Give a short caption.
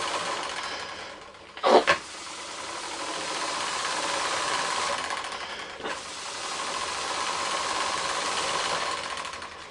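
UGears wooden pneumatic engine kit running on air blown in by mouth: air hisses through it and its wooden mechanism clatters, in three long puffs with short breaks.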